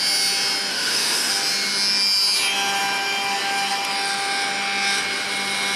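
Lunyee 3018 Ultra desktop CNC's 500-watt spindle running steadily, its V-bit engraving a thin metal disc: a steady whine with a scraping hiss of the cut. The disc has worked loose from its tape hold-down.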